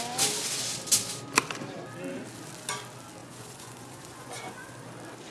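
Aluminium foil pulled and torn from its roll with a loud rustle, a few sharp clicks, then the steady sizzle of a cabbage-and-egg omelette frying on a flat griddle.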